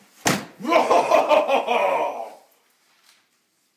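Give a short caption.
A door slams shut.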